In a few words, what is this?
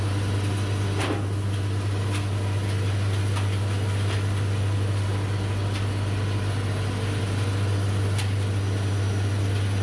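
machine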